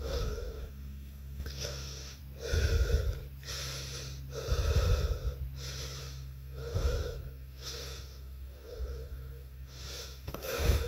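A person breathing close to the microphone, about one breath a second, over a steady low hum.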